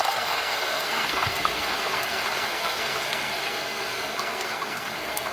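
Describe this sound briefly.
Bunn My Cafe single-cup coffee maker brewing in pulsed mode.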